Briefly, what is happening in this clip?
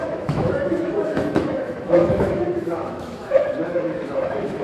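Sparring in a boxing ring: thuds of gloved punches and footwork on the ring canvas.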